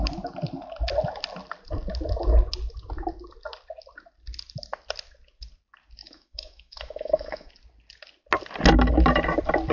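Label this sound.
water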